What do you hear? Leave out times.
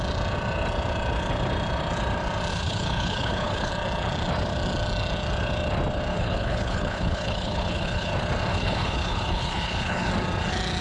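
Wind rushing over the microphone of a moving two-wheeler, with its engine running steadily at highway cruising speed.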